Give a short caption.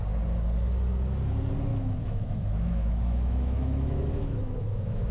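Mack CH612 dump truck's diesel engine heard from inside the cab, climbing in pitch and dropping back several times as the driver shifts up through the gears of the 10-speed Eaton Fuller transmission.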